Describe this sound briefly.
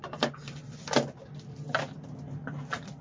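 Irregular plastic clicks and knocks from a cordless stick vacuum being handled, over a steady low hum.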